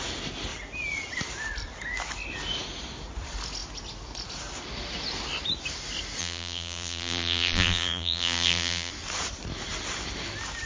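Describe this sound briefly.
Birds chirping in short whistled phrases, in several bursts, over a quiet background with a few faint clicks.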